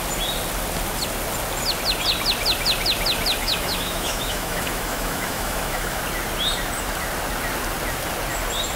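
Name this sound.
bird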